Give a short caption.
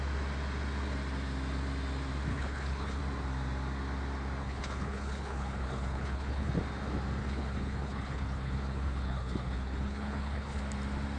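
Off-road vehicle's engine running steadily at low revs while crawling up a rocky dirt trail.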